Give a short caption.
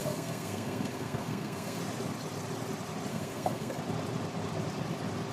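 Diced potatoes sizzling steadily in a frying pan.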